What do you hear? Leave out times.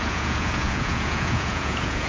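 Heavy rain falling steadily, an even hiss.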